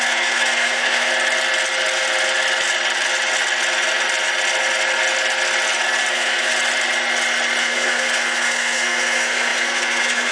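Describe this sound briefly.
7x12 mini lathe running steadily, its motor and gears giving an unchanging whine, while a drill bit held in the chuck bores a small hole into an aluminium plate.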